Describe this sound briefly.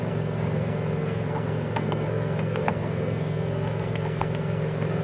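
A steady mechanical hum runs throughout, with light scattered clicks of a metal spoon against a plastic jug as evaporated milk and sugar are stirred.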